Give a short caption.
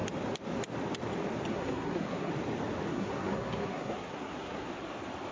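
Steady rushing of water over rocks from a small jungle waterfall and stream.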